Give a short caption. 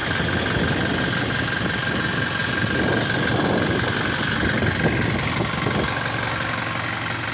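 Isuzu 4HG1 four-cylinder diesel engine idling steadily.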